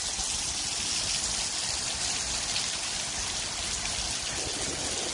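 Steady rain falling and running off a roof overhang: an even, unbroken hiss.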